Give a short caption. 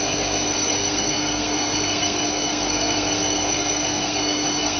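Bush WMDF612W washing machine's drum motor whining as it tumbles a sudsy wash load.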